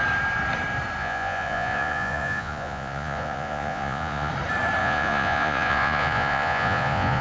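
Wind rushing over the microphone during a paraglider's descent, with a steady high whistle that cuts out about two and a half seconds in and comes back near the middle before fading.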